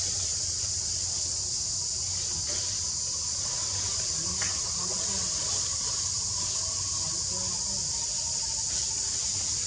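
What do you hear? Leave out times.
A steady, high-pitched drone of forest insects.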